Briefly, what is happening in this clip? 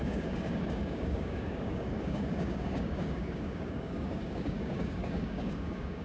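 Electric passenger trains on the tracks.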